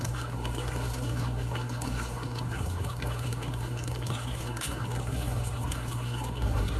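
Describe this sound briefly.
Aquarium running: a steady low hum with water trickling and dripping.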